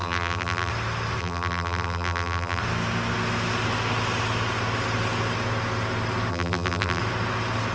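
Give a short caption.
Heavy equipment engine running steadily under work, its note shifting several times.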